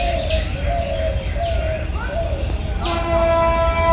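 Birds chirping and calling. About three seconds in, a distant train horn sounds one steady blast of over a second.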